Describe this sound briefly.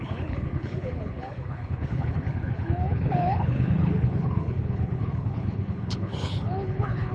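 Steady street traffic, mostly motorbike engines running nearby.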